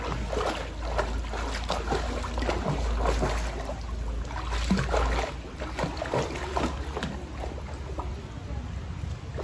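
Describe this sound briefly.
A spaniel wading through shallow creek water, its legs splashing and sloshing in irregular strokes.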